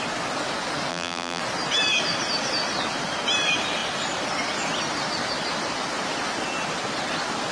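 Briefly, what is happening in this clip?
Small forest stream rushing over rocks in a steady wash of water noise.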